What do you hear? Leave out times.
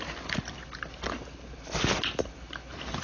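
A person chewing a mouthful of cheesy potatoes with the mouth closed: soft wet mouth clicks and smacks.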